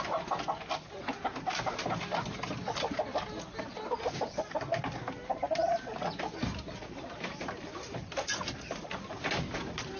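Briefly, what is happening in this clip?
A flock of chickens clucking at close range, busy and irregular.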